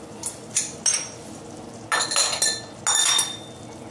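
Stainless steel jam funnel clinking against the rims of glass jars as it is set on and moved: a series of sharp metal-on-glass clinks, some with a short ringing tone.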